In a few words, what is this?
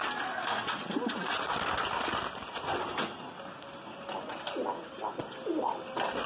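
pigeon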